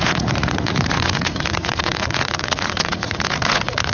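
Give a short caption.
Wind buffeting the microphone.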